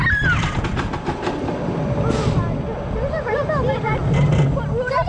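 Wild Mouse roller coaster car running along its steel track with a steady low rumble and rattle, while children riding in it squeal and call out near the start and again about two-thirds of the way through.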